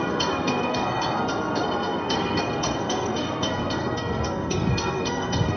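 A railroad warning bell ringing rapidly and evenly, about four strikes a second, with a short break about four and a half seconds in, as a train approaches. A faint steady horn tone sits under it, with wind rumble on the microphone.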